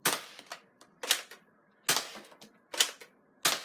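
Nerf Dual Strike spring blaster being primed and test-fired with Elite darts: a series of sharp plastic snaps and clicks, about five loud ones with softer clicks between.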